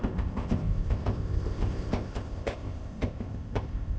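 Steam-hauled passenger train standing or barely moving: a steady low hum with sharp clicks at an even pace of about two a second.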